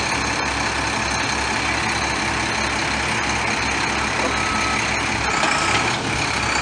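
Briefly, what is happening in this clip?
The Cummins ISC 8.3-litre inline-six turbo diesel of a Freightliner FLD dump truck idles steadily with an even low pulse.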